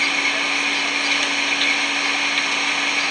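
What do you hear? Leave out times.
Steady loud whine and rush of a parked Boeing 737-400's auxiliary power unit running on the apron, with a constant hum underneath.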